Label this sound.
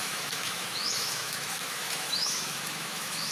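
bird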